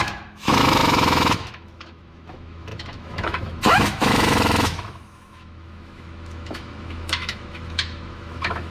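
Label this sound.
air wrench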